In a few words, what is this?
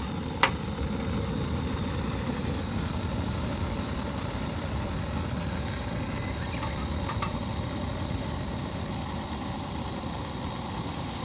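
gas stove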